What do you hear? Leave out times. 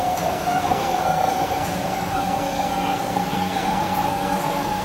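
Kawasaki-CSR Sifang C151A metro train heard from inside the car while under way, its IGBT-VVVF traction drive whining in one tone that rises slowly in pitch as the train gains speed.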